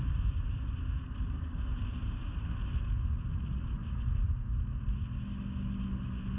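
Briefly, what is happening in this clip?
Snowmobile engine running steadily at trail speed under a heavy low rumble, its pitch drifting up and down a little with the throttle.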